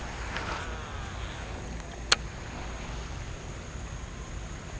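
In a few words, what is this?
insect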